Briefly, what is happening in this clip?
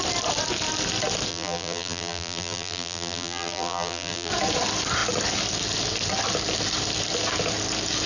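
Pork pieces and potatoes dry-frying in their own rendered fat in a nonstick pan, sizzling and crackling steadily. A wooden spatula stirs and scrapes them against the pan now and then.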